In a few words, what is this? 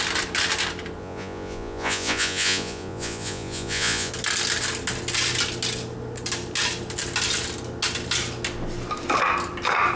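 pepper mill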